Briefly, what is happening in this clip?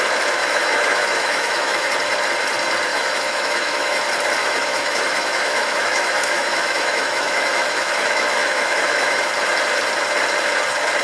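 A milling machine drilling a hole through thick steel plate: the spindle runs with a steady whine while the twist drill grinds through the metal.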